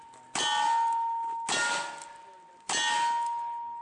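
Single-action revolver shots at steel targets: three shots about a second apart and a fourth at the very end. Each crack is followed by the long, clear ring of a steel plate being hit.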